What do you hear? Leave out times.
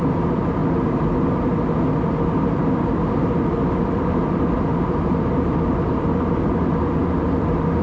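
Steady drone of an Airbus A320-232's IAE V2500 turbofan engines and airflow heard inside the passenger cabin: a deep, even rumble with a faint steady hum over it.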